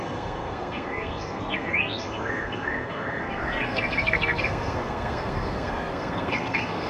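Birds calling in woodland over a steady outdoor background hiss: several rising whistled notes in the first few seconds, a quick run of short notes about four seconds in, and a few more chirps near the end.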